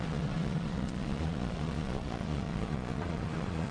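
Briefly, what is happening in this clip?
Car engine droning steadily at highway cruising speed, heard inside the cabin, with tyre and road noise on wet pavement.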